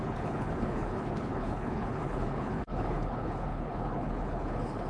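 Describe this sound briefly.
Steady roar of airflow and engines inside the cabin of an Airbus A350-900 airliner in cruise, with a few light clicks and two brief dips in level.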